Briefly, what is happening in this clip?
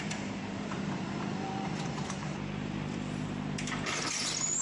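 Electric walk-behind pallet stacker moving a heavy load: its motor whines in several steady tones over a low hum.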